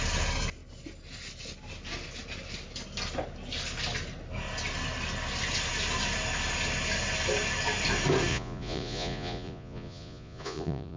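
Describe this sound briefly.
Kitchen tap running into a sink, with clinks and knocks of items being handled under the water.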